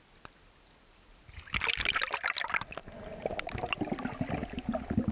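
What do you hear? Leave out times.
Water splashing and gurgling around an action camera used by a freediver in a lake.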